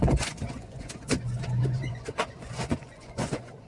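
Hammer knocking and prying at a plywood cabinet shelf: a quick run of strikes at the start, then a few scattered single knocks. A low hum rises and fades about a second in.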